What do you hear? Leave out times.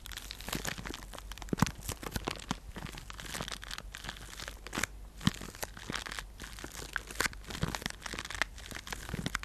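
Small zip-lock plastic bag stuffed with white scraps being squeezed and handled by fingertips, giving irregular crinkling and crackling.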